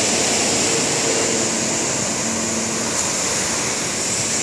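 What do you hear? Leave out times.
Sea surf breaking on a pebble beach, a steady rushing wash that swells and eases gently.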